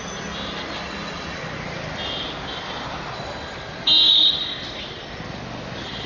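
A loud, short horn blast about four seconds in, with a fainter brief toot a couple of seconds before it, over steady crowd and city noise.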